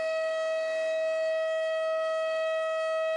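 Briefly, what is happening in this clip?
Federal Signal STH-10B outdoor warning siren sounding its Alert signal: one loud, steady tone held at a constant pitch, with no rise or fall.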